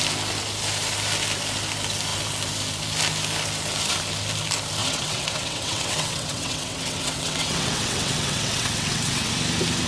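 Food sizzling and crackling in a hot pan, a steady hiss. A low steady hum comes in about seven and a half seconds in.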